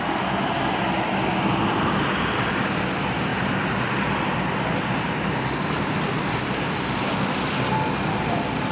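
Diesel engine of a river express passenger boat running steadily under way, with the rush of water and wind along the hull.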